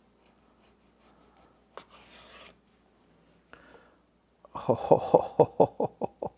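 Kitchen knife cutting through a smoked sausage-wrapped stuffed jalapeño on a bamboo cutting board, with faint scrapes and a short scraping rasp about two seconds in. About four and a half seconds in, a loud rapid creaking rattle follows, about seven strokes a second for two seconds, while the gloved hand pulls the cut halves apart.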